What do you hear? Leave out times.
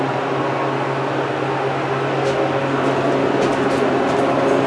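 ThyssenKrupp hydraulic elevator's pump motor humming steadily as the car travels up.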